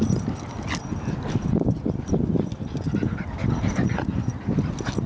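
A shiba inu and another dog play-fighting: irregular scuffling with short dog vocal sounds.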